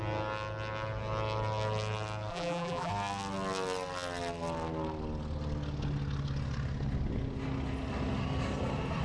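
Twin-engine Beech 18 aerobatic plane's radial engines and propellers droning through a low pass. The pitch falls as it goes by, about three and a half seconds in, then settles into a lower drone as it moves away.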